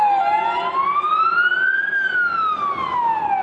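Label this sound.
siren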